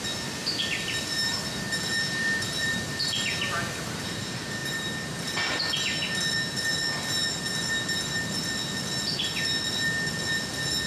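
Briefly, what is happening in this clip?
Birds singing.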